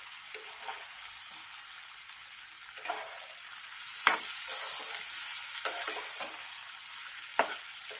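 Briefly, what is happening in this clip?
Chopped vegetables (cauliflower, tondli, potato and peas) sizzling in hot oil and ghee as they are stirred in a pan, the spatula scraping and knocking against the pan now and then.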